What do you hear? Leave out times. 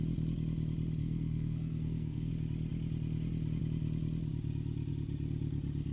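Kawasaki Z900's inline-four engine idling steadily through an SC Project slip-on exhaust.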